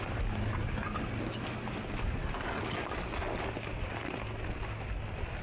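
Toyota 4Runner crawling slowly over loose rock, its engine running low and steady, with stones crunching and clicking under the tyres. Wind buffets the microphone.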